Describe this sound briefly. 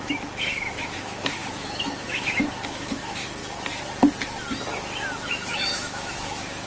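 Birds chirping: short, high calls scattered through, over a steady outdoor hiss.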